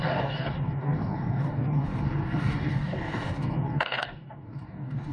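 Aluminium foil crinkling and scraping over the metal grates of a Traeger pellet grill as a foil-wrapped meatloaf is slid in, with a short sharp clatter about three and a half seconds in. A steady low drone runs underneath.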